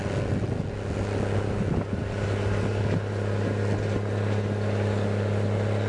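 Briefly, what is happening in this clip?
Case IH 1455 XL tractor's six-cylinder diesel pulling hard through a stainless straight exhaust stack while dragging a subsoiler deep in the soil, running at a steady, unchanging pitch.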